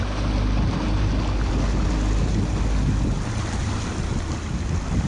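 Boat's outboard motor running steadily under way, with water rushing in the wake and wind buffeting the microphone.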